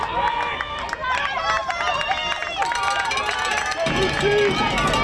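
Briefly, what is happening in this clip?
Many overlapping voices of spectators and players shouting and calling out during a girls' lacrosse game, with no single clear talker.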